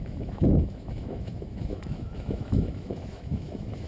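Thoroughbred horse's hooves striking a leaf-covered dirt trail in an irregular run of low thuds, with one louder thump less than a second in.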